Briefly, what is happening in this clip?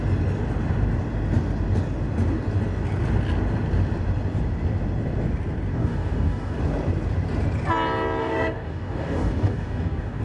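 Freight train of steel-coil flatcars rolling past, its wheels rumbling on the rails. Over it, the diesel locomotive's multi-note air horn sounds four blasts in a long, long, short, long pattern, the grade-crossing signal.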